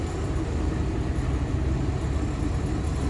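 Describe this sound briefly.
LiAZ-5293.60 city bus under way, heard from inside the cabin: a steady diesel drone with a faint whine that rises and falls several times as the bus speeds up and slows.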